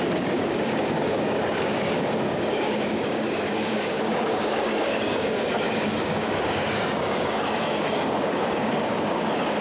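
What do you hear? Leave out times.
Intermodal freight train of double-stack container well cars rolling past at close range: steady, loud noise of steel wheels on the rails.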